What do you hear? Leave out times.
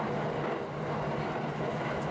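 JR East 701 series electric train running at speed on narrow-gauge track, heard from inside the rear car: a steady running hum with frequent clicks of the wheels over the rails.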